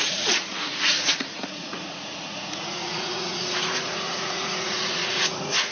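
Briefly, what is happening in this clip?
Numatic Henry HVR 200A vacuum cleaner starting up with a rising whine and a loud rushing hiss.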